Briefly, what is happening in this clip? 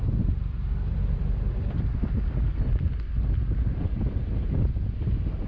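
V8 engine of a Baja powerboat running at low speed, a steady low rumble, with wind buffeting the microphone.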